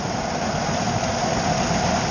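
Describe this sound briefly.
John Deere 9570 STS combine running under load as its corn head takes in rows of dry corn stalks, heard close to the header: a steady mechanical din with a constant whine over it.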